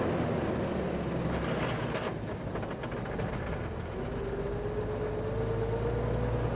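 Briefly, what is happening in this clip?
Vehicle engine running, heard from inside the cab along with road and body noise.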